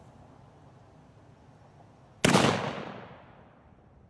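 A single shot from a Pietta 1858 Remington Sheriff .44 caliber black powder cap-and-ball revolver, about two and a half seconds in. The report dies away over about a second and a half.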